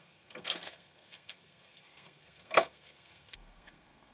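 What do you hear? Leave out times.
Metal clamps being handled and tightened onto wooden knife-handle scales: irregular sharp clicks and clacks, some in quick clusters.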